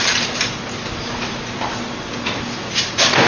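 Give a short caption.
Kitchen utensil scraping and knocking in a mixing bowl of crappie fillets and mashed potatoes.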